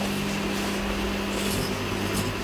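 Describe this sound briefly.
Microwave oven running with a halogen bulb inside.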